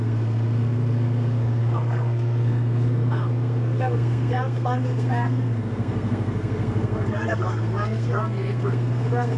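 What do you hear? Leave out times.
1971 Pontiac Firebird's engine running steadily while lapping, heard from inside the car.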